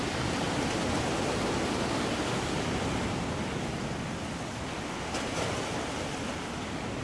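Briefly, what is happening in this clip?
Rough ocean waves and surf.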